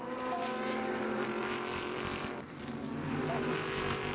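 Several Super GT race cars running hard through a corner, their engine notes overlapping as they pass, with pitch shifts as the drivers change gear.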